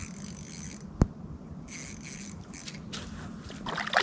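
Spinning reel being cranked as a hooked trout is reeled in: a soft scraping whir, with one sharp click about a second in. A short splash near the end as the trout reaches the surface.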